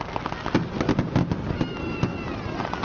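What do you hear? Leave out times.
Aerial fireworks shells bursting overhead, with dense rapid crackling from glittering stars.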